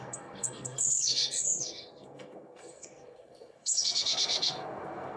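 Small songbirds at a seed feeder calling. A few high thin peeps come first, then a quick run of falling notes, then near the end a fast series of about nine harsh repeated notes.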